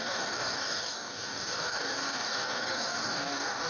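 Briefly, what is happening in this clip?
Electric arc welding a tack weld on a steel mounting plate.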